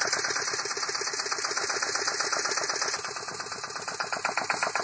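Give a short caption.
Engine of a sanedo, a home-built motorcycle-based mini tractor, running under load as it pulls a weeding bar between crop rows, with a rapid, even firing beat. It grows louder late on as the machine comes nearer.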